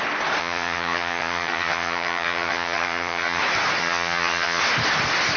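Audience applauding, a dense steady clapping that keeps up at a constant level.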